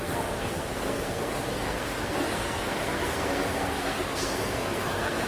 Carrer Verdi, Barcelona, Spain - Slight rain and street
Recording made from a balcony. There's some slight rain at the beginning and then sounds from the street.
11 June 2015